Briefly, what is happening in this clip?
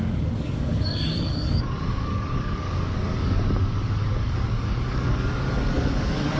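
Yamaha FZ motorcycle engine pulling away and accelerating at low road speed, its pitch rising through the gears, with wind noise on the microphone.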